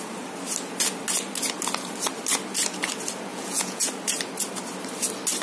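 Hanson-Roberts tarot cards being shuffled overhand by hand: a run of irregular light clicks as packets of cards slide off and tap together.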